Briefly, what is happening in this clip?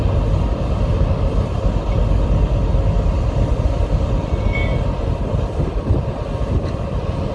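Diesel-electric locomotive running close by.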